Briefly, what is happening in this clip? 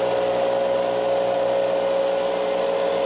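Gas-powered backpack leaf blower running at high throttle. Its engine speed dips and climbs back up about half a dozen times as the throttle is eased and reopened.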